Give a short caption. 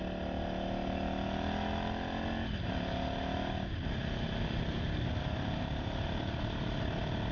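1991 Yamaha Virago 750's air-cooled V-twin, converted to a single carburettor, pulling away and accelerating through the gears.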